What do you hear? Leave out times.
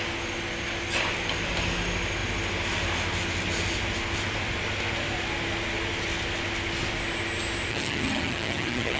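Hand glass cutter scoring a sheet of stained glass.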